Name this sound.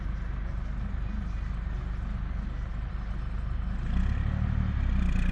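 bus engine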